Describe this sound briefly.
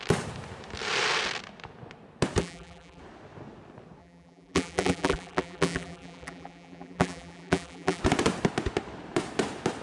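Aerial fireworks display.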